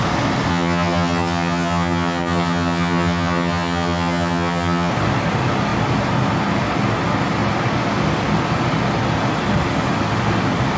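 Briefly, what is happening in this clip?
Glassworking torch flame hissing steadily as glass is heated in it.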